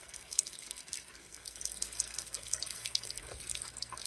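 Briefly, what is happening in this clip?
Water running, splashing and dripping through a homemade PVC flotation-separation rig for gold concentrates.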